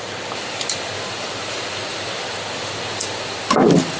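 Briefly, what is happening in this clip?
Scattered small clicks and knocks over a low steady background.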